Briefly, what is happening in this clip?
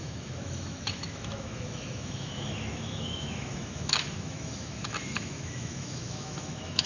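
Scattered sharp metallic clicks and small clanks.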